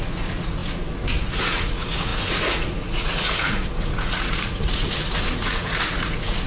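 Aluminium foil crinkling in irregular bursts as hands squeeze a foil-wrapped log and twist the foil tight at its ends.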